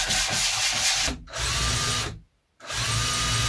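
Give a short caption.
Rapid hand-sanding strokes on a workpiece.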